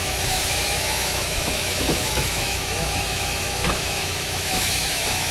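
Electric sheep-shearing handpiece on an overhead-drive shearing plant running steadily as it cuts through a heavy fleece, a constant whirring hiss over a low hum, with a couple of faint knocks.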